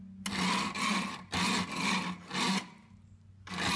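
Flat file rasping across the metal point of a frog gig held in a bench vise, sharpening it. About five forward strokes, with a pause before the last one.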